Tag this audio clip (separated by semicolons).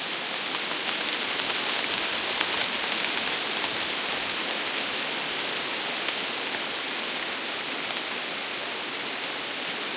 through; wind; aspens; leafy